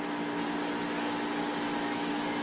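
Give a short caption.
Gravity-feed air spray gun hissing steadily as it lays on a coat of paint, over a steady mechanical hum.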